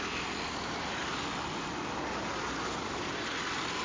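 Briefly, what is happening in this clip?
Heavy diesel trucks and other traffic passing close by on a highway, with engines and tyres running.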